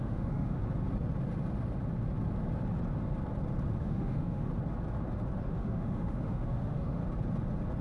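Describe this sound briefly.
Steady low rumble of road and engine noise inside a car's cabin while driving at an even speed, picked up by a dash-mounted phone's microphone.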